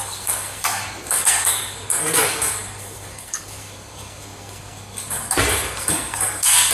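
Table tennis ball clicking off bats and table in a rally, one bat faced with Dr Neubauer Viper Soft long-pips rubber. A quick run of hits in the first two and a half seconds, a pause, then another run from about five and a half seconds in.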